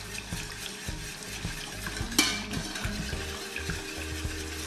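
Wire whisk beating a thick roux-and-milk béchamel in a stainless steel saucepan, its wires scraping and tapping against the pot in a quick, busy rhythm as it is stirred hard to break up the lumps. One louder knock of the whisk on the pot comes about two and a half seconds in, and a faint steady hum sits under the stirring near the end.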